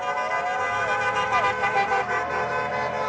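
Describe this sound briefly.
Several car horns honking at once from passing traffic, long steady blasts overlapping with short toots, getting a little louder.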